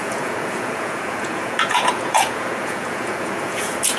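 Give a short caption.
Steady low hiss of small-room background noise, with a few brief clicks.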